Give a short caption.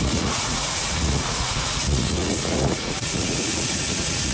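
Narrow-gauge NGG16 Garratt steam locomotive standing with steam hissing steadily, with uneven low rumbles underneath.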